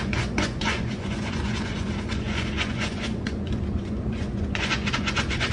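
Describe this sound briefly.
Stiff bristles of a small scrub brush scrubbing plastic hair brushes and a comb over soapy water: a continuous, rapidly fluttering scratching rub.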